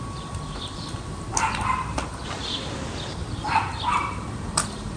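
Short animal calls repeating three times, about two seconds apart, with one sharp click between the last two.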